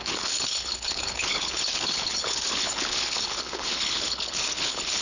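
Clear plastic bags crinkling while hands rummage through loose zinc-plated steel nuts, bolts and washers, the hardware clinking steadily in many small metallic clicks.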